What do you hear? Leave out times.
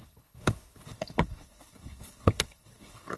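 Plastic interior trim panel being pressed and snapped back into place over the cabin-filter compartment.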